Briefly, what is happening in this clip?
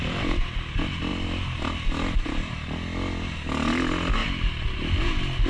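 KTM 250 EXC-F's single-cylinder four-stroke engine revving up and down as the bike accelerates and shifts, heard close up from a camera mounted on the bike, with scattered knocks from the bike running over rough dirt.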